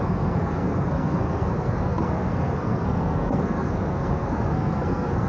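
Two sharp tennis-ball impacts about a second and a half apart, the second louder, over a steady background hiss.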